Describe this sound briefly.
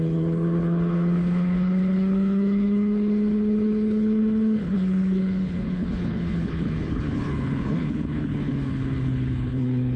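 Sport motorcycle engine running steadily on the road, heard from the rider's seat. Its pitch climbs slowly and drops back a few times as the throttle and gears change, with wind noise over it.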